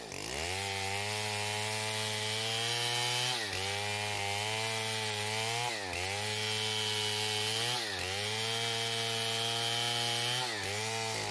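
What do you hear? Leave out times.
Stihl 070 chainsaw's large two-stroke engine running hard as it rips a pine log lengthwise along the grain.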